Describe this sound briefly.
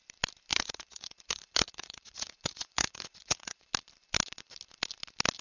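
Cordless Ryobi 18-gauge brad nailer driving brads into pine parts, mixed with the knocks of the wood being handled.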